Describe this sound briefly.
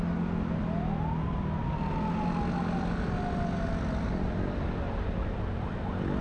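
Motorcycle engine running steadily at road speed, with wind noise on the microphone.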